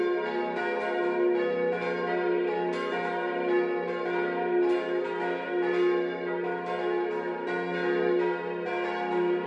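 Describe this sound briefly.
Peal of four church bells tuned C, B-flat, A-flat and F, ringing together with overlapping, continuous strikes at a steady level.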